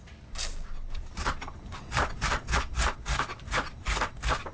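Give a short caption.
Chef's knife slicing through a fennel bulb onto a plastic cutting board.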